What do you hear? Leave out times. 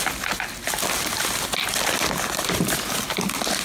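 Dog eating dry kibble from a bowl: irregular crunching and chewing.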